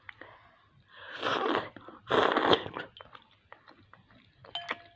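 Close-up eating sounds from a mouthful of fish and moringa soup: two loud noisy bursts of mouth noise, then small clicks. Near the end a metal spoon clinks against the bowl with a short ring.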